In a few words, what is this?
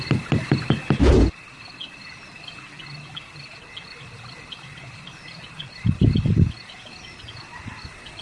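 cow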